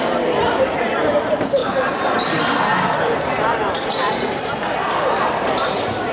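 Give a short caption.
Youth basketball game in a gym.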